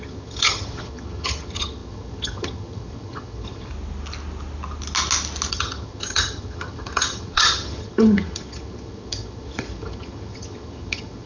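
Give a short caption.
Close-up eating of snow crab legs: sparse chewing and biting with scattered clicks of shell. Late on comes a quick run of louder cracks as a crab shell is bitten open, a shell so hard it almost breaks her teeth and holds no meat.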